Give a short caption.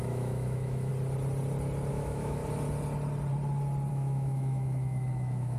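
Kawasaki Ninja 400's parallel-twin engine running under way, its pitch rising and falling with the throttle.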